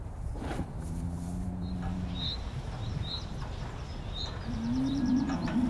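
Cows mooing: one moo about half a second in and a longer, louder moo that rises in pitch near the end, with a few small birds chirping in between.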